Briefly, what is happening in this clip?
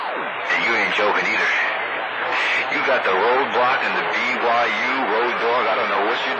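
CB radio receiving skip on channel 28: garbled, unintelligible voices under heavy static.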